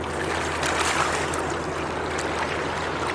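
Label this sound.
water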